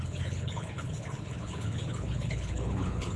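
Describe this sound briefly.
Aquarium top filter's return water splashing and trickling steadily into the tank, with fine bubbling crackle over a steady low hum.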